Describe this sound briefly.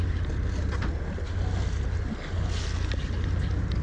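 Wind rumbling on the microphone over the sea washing against the boat's hull.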